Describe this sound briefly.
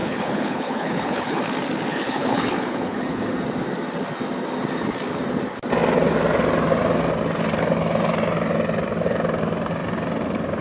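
Bell 412 four-bladed twin-engine utility helicopter flying past, with a steady drone of rotor and turbine noise.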